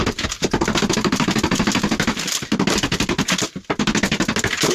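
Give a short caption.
Wall tiles being chipped off plasterboard with a chisel: a fast, continuous rattle of hits, broken by two short pauses.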